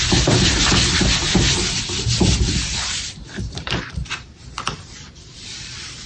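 Hand rubbing a sheet of Bristol paper down onto an inked gel printing plate to pull a ghost print: a steady papery rubbing for about three seconds, then a few faint paper rustles as the sheet is handled.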